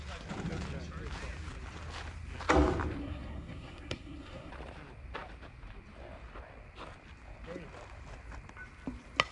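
Indistinct voices with one short, loud shout about two and a half seconds in and a few sharp clicks, over a low steady rumble.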